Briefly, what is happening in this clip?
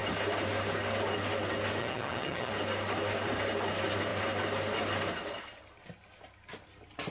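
1985 Indesit 822 front-loading washing machine on its wash tumble.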